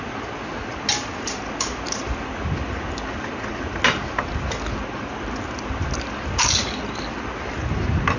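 Hollow, crisp golgappa (pani puri) shells being cracked open and eaten: a few scattered sharp crackles and clicks over a steady background noise.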